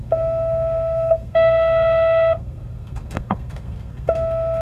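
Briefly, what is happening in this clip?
Video intercom door-release confirmation beeps: two long steady tones.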